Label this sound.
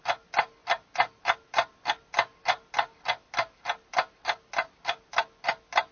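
ticking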